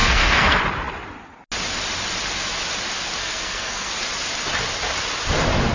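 Analog TV static. A loud burst of noise fades over about a second and a half and cuts off, then a steady hiss of static follows, with a deeper swell near the end that fades away.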